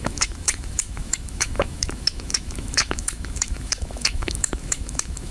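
Cat sucking at the teat of a small feeding bottle, making quick wet clicking and smacking sounds, several a second.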